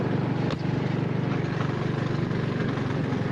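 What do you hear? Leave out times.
Motorbike engine running steadily while riding along a rough dirt track, with a constant rushing noise over it.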